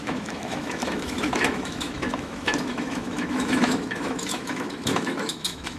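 Rolling engine stand carrying an outboard motor wheeled across a concrete floor, its casters rumbling and its metal frame rattling with irregular clicks and knocks that ease off near the end.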